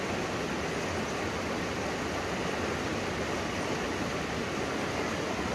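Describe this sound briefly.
Shallow river flowing over and around boulders in small rapids: a steady, unbroken rushing of water.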